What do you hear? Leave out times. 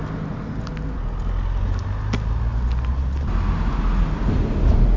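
Outdoor street ambience: low wind rumble on the microphone.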